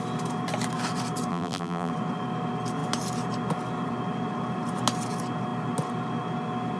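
A metal scoop clinking and scraping lightly against a container as dry glaze powder is scooped and poured onto a scale. A few scattered clicks sit over a steady hum with a faint constant whine.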